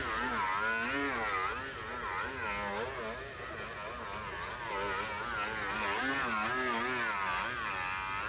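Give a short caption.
Radio-controlled Yak 55M aerobatic model plane's engine and propeller, its pitch wavering rapidly up and down with throttle as it hovers and manoeuvres low.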